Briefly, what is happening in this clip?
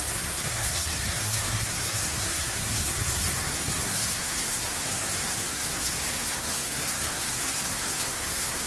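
Heavy rain falling steadily on pavement and foliage, a constant downpour hiss.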